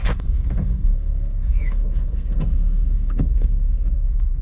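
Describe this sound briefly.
Car driving slowly in the rain, heard from inside: a steady low rumble of engine and tyres.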